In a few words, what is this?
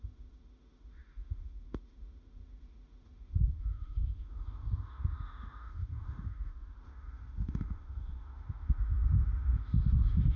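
wind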